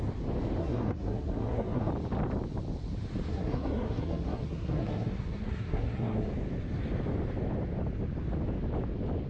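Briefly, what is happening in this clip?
Wind buffeting the microphone: a loud, gusting rumble that rises and falls without a break.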